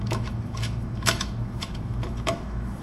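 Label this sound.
hand tools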